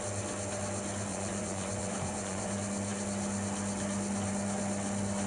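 Chester DB10 bench lathe running with its spindle turning while a hole in a brass workpiece is power-tapped: a steady motor and gear hum.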